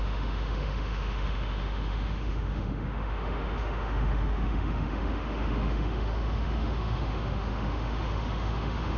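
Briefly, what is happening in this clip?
Hoa Mai log truck's engine running steadily, the truck carrying on with its rear differential smashed.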